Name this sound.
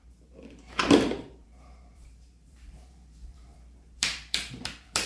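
food processor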